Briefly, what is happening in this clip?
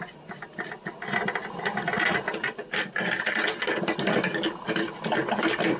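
Small plastic gears and parts of a vintage Radio Shack Wheelie Bug toy clicking and rattling as fingers work them loose.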